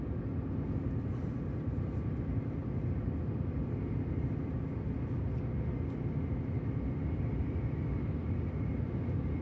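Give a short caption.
Car driving at a steady speed: continuous engine and tyre noise with a steady drone.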